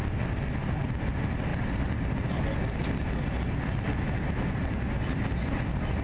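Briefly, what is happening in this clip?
Steady, loud running noise of an AVE high-speed train at speed, heard from inside the passenger car: a low rumble of wheels on rail and rushing air.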